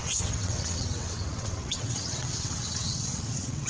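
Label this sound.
ambient noise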